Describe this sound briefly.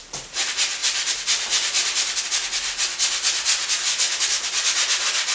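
Paint being scrubbed onto a large stretched canvas in quick back-and-forth strokes.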